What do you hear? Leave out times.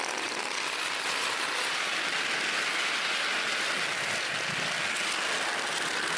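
Hundreds of glass marbles rolling and clattering down wooden pegboard slopes in a dense, steady rattle.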